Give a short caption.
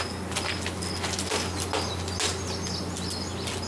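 Wood fire crackling in a kiln firebox.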